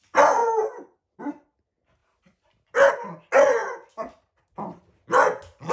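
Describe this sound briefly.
A beagle barking at a shadow on the floor.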